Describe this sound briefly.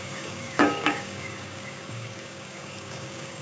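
Drumstick pieces and onion-tomato masala sizzling in a non-stick kadai, stirred with a wooden spatula that scrapes and knocks against the pan now and then over a steady frying hiss.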